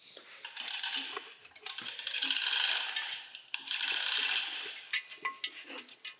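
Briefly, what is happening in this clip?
Metal scraping and clinking as the cast-iron tailstock body of a Monarch 612 lathe, its quill just pressed out, is shifted and turned on the steel plates of a hydraulic shop press.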